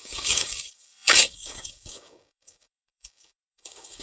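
A single sharp shot a little over a second in from a suppressed Colt AR-15 carbine (14.5-inch barrel, Surefire FA556-212 suppressor) firing 5.56 M193 ball, with faint rustling just before it.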